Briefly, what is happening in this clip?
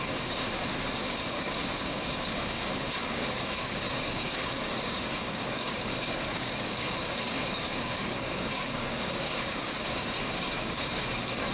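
Production-line machinery running, with frequent light clicks and clinks from tins on a conveyor.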